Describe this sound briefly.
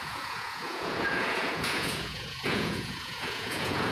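Heavy vehicle running and rolling aboard over a ferry's steel loading ramp.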